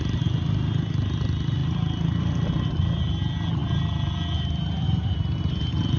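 Many motorcycle engines running together as a crowd of riders moves along a road, under a heavy, uneven low rumble on the microphone.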